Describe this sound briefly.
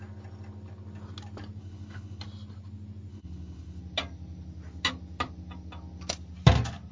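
Scattered clicks and knocks of a pot and the stove's control knobs being handled on an electric coil stove, over a steady low hum.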